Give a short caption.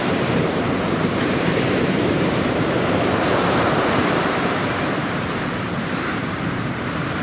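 Ocean surf on a beach: waves breaking and washing in a steady rushing noise that swells and eases.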